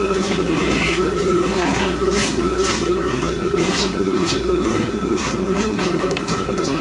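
Silicone spatula spreading a chopped nut mixture over phyllo dough in a glass baking dish: faint, irregular scraping and rustling strokes over a steady low hum.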